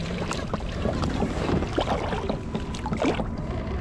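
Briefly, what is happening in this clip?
Water sloshing around a kayak with wind on the microphone and scattered small knocks from the hull and gear.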